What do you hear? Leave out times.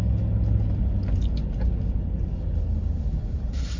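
Car cabin noise while driving slowly: a steady low rumble of engine and tyres on the road.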